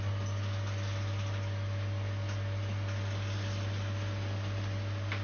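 Steady low electrical hum of running aquarium equipment, with a few faint ticks.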